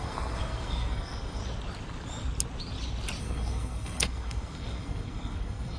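Wind on the microphone: a steady low rumble with a hiss above it. Three sharp clicks come about two and a half, three and four seconds in.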